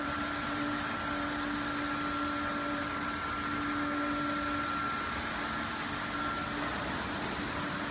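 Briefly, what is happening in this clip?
Automatic bottle brush washing machine running steadily: a constant mechanical whirring noise from its rotating brushes and conveyor, with a low hum that fades in and out.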